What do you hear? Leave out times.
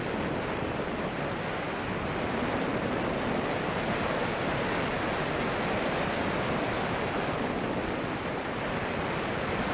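Steady rushing of airflow over a nose-mounted action camera on an unpowered radio-controlled slope glider in flight, heard as wind noise on the microphone, gently swelling and easing with no motor sound.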